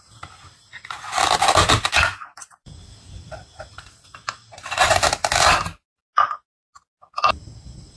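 Velcro ripping apart twice, about a second each time, as two plastic toy oranges are split into halves. Two short knocks follow as plastic halves are set down on a wooden cutting board.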